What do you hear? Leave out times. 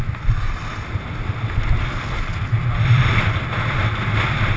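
Skis sliding over groomed snow with wind rushing over a helmet camera's microphone.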